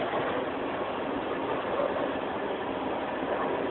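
Steady background din of a bowling alley, an even hum and murmur with no distinct pin strikes.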